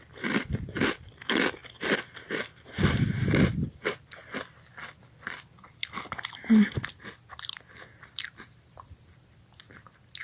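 Cereal being chewed close to the microphone: a quick run of crunches, about two a second, then slower, scattered crunches with one louder bite about seven seconds in.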